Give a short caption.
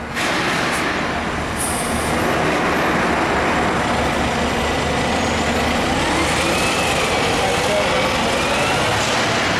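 Fire engine responding through city traffic.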